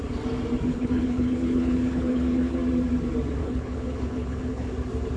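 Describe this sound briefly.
Gunther GPA 600K vacuum tumbler running with its drum turning: a steady machine hum over a low rumble, its pitch wavering slowly up and down.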